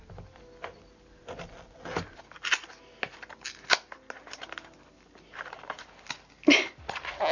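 A cardboard mailer is cut open with scissors and pulled apart, in a string of snips, scrapes and paper crinkles as the contents are drawn out. The busiest rustling comes about six and a half seconds in.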